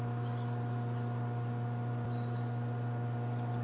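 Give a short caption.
Steady low machine hum made of several held tones, unchanging throughout.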